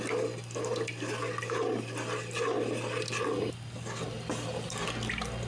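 Wooden spoon stirring a thickening milk-and-cornstarch white sauce in a pan, the sauce swishing about twice a second with a few light knocks of the spoon on the pan. The stirring gets quieter about three and a half seconds in.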